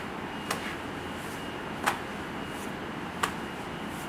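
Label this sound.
pizza dough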